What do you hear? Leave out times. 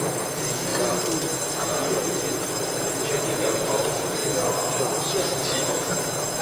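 A steady, high-pitched electric bell tone of several pitches at once, held without a break: the legislature's vote-call bell summoning members to the chamber for a vote. A low murmur of voices lies under it.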